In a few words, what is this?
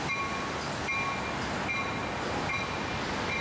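train bell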